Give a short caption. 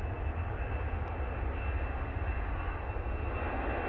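Boeing 747-400's four jet engines at takeoff power, a loud continuous roar with a high whine.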